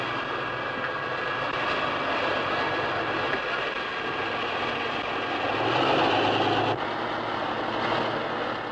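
Steady engine noise, swelling louder for about a second around five and a half seconds in and then dropping back suddenly.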